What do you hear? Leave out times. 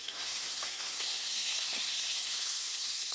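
Pieces of raw fish sizzling and spattering in hot oil in a steel frying pan as they are laid in one by one. The sizzle is a steady high hiss that swells and fades several times.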